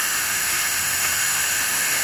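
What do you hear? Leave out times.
Freezer's hermetic compressor running with a low hum while air hisses steadily out of the cut-open refrigerant line.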